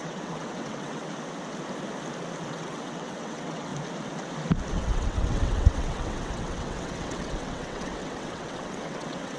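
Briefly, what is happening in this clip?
Steady rush of river water pouring over a shallow rapid.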